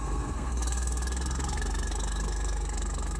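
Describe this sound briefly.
Diesel engine of a Waryński K-406 wheeled excavator running steadily under a low, constant hum. Its tone shifts a few times while the boom holds a suspended concrete ring.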